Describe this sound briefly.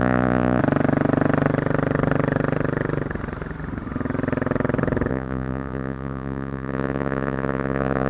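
Kawasaki KLX250S dual-sport motorcycle's single-cylinder four-stroke engine running under way at low trail speed, its note shifting with throttle.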